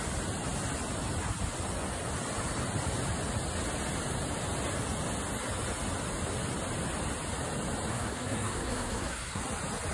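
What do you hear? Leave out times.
Rushing white water of a waterfall and a rocky mountain stream, a loud steady wash of noise.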